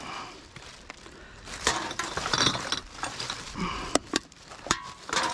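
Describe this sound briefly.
Empty glass beer bottles clinking and knocking against one another as they are dropped one after another onto a bin already heaped with bottles, in irregular runs of sharp, ringing chinks.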